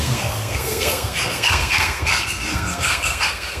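Soft breathing and rustling close to the microphone, with faint whispered sounds and a low rumble underneath, as worshippers sit between two prostrations of the prayer.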